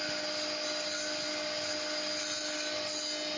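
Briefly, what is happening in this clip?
Table saw running with a steady hum and ripping wood lengthwise.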